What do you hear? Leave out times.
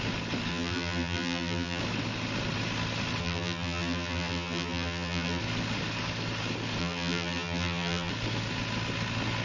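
A small motorboat's engine running steadily.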